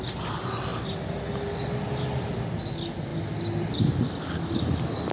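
Street ambience: a steady low rumble with small birds chirping repeatedly, and a single sharp click about five seconds in.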